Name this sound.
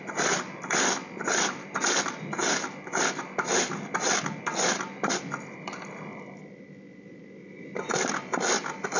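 grater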